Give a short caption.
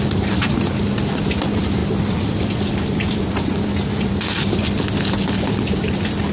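Sparse light clicks and taps from handling a snapback cap and fingering its plastic back strap.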